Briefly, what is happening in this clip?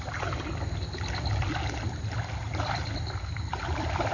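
River water sloshing and swishing around a person's legs as he wades out thigh-deep.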